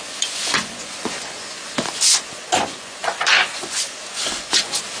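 Metal rotisserie spit fork being loosened and slid off the spit: scattered clicks and short scrapes, with one sharp click about three seconds in.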